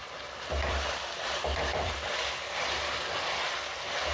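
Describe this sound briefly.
Mutton and masala sizzling in sesame oil in a pressure-cooker pan, still frying in oil with no water added yet.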